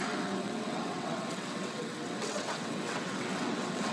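Steady background hiss and hum with a few faint steady tones, and a few faint taps in the second half.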